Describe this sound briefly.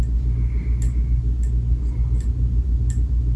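Casablanca Delta II ceiling fan running: a steady low motor hum that pulses slightly.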